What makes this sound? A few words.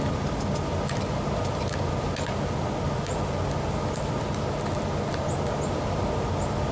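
clicks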